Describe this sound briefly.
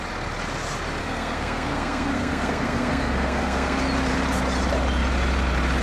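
Heavy lorry's diesel engine running steadily as it moves slowly.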